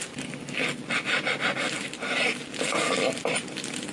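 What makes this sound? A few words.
pouring liquid, knife chopping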